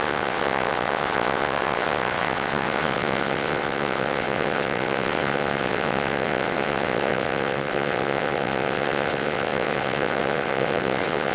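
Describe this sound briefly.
Steady rushing noise inside a Boeing 777-300ER cockpit climbing after takeoff: airflow and air-conditioning hiss over the engines' drone, unchanging in level.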